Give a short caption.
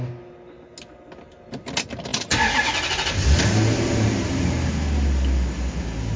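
Maserati Quattroporte 4.2 V8 started for the first time after an oil change: a short low hum and a few clicks with the ignition on.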